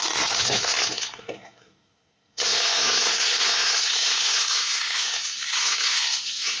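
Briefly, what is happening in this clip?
Clear plastic packaging crinkling and crackling loudly as it is handled and pulled at.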